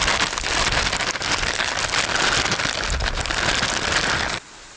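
Pancake batter frying on a griddle, sizzling steadily; the sizzle cuts off abruptly near the end.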